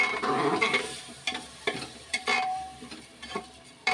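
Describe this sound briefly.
Soaked rice being stir-fried in hot oil with cumin in an aluminium pressure cooker: a metal spoon scrapes and knocks against the pot again and again, some strokes ringing briefly, over a faint sizzle.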